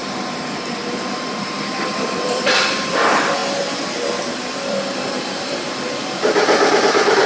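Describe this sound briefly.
Repair-shop noise.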